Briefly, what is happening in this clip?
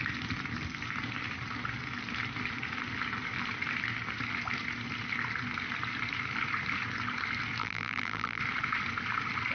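Water draining down a basin plughole, heard through a submerged microphone.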